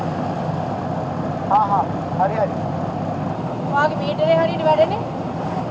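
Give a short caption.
Auto-rickshaw engine running steadily, with intermittent talking over it.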